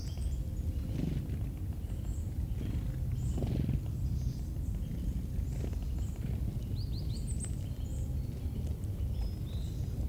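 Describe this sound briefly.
Woodland ambience: a steady low rumble with scattered short, high bird chirps and trills, and a few soft thuds.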